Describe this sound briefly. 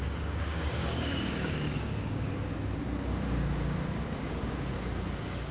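Motor vehicle traffic running steadily: a low engine and road rumble.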